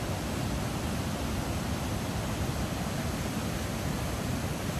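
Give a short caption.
Waterfall in heavy flow pouring over rock ledges into rapids: a steady, unbroken rush of water.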